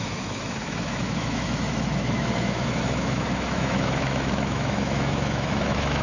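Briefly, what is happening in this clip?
Bell 407 helicopter running on the ground: its single turboshaft engine whines high and steady over the beat of the turning four-blade rotor.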